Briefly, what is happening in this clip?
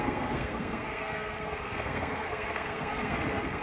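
RadRover 6 Plus fat-tire e-bike riding along pavement: a steady pitched hum from its drive and tyres, over wind rushing across the microphone.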